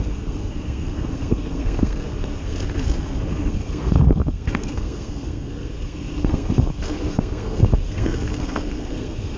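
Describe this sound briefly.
Mountain bike descending a dirt forest trail, heard from a camera on the bike: tyres rolling and the bike rattling, with wind rushing over the microphone. A steady buzz runs under it, and a few sharp knocks come over bumps.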